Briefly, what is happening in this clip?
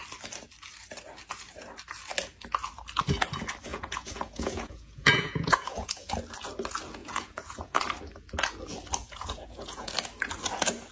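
Golden retriever crunching and chewing food from a plate, picked up close by a small microphone beside the plate.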